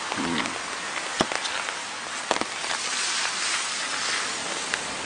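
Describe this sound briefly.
Steady rain falling, with drops striking the umbrella overhead as scattered sharp ticks over an even hiss.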